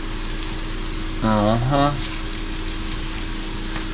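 Seasoned tuna steaks frying in butter in a hot ridged grill pan, a steady sizzling hiss. A man's voice gives two short hums about one and a half seconds in.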